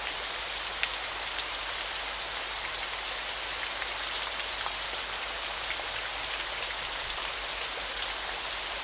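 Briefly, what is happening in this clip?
Falling water splashing in a steady, even hiss, with small drop ticks scattered through it.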